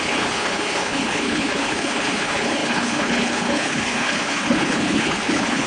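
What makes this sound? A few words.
power tool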